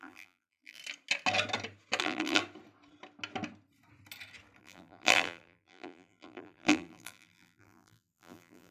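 Metal lid of a pressure cooker being fitted onto the pot and locked shut: a series of separate metal clanks and clatters, the loudest a little over halfway through.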